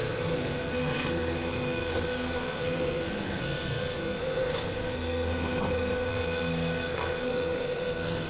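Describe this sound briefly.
Steady electrical hum with a high, thin tone near 500 Hz and fainter higher tones above it.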